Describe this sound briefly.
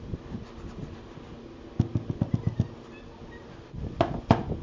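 Hands pressing a cloth onto a steel mesh sieve and handling its rim.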